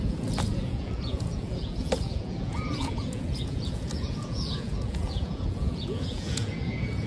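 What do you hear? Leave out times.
Birds chirping outdoors in many short, repeated calls over a steady low rumble.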